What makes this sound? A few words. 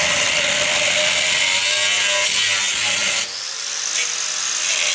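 angle grinder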